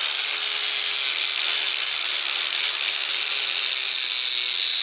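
Power grinder grinding down the front ears of a metal seat adapter plate: a steady high-pitched whine over a hiss.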